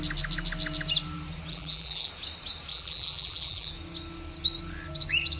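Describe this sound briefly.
Small songbirds calling.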